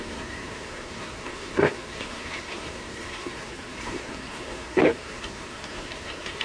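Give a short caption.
Grooming sounds: a metal comb and the groomer's hands working through a West Highland White Terrier's coat on a grooming table, as a faint, rapid patter. Several sharp clicks and knocks stand out.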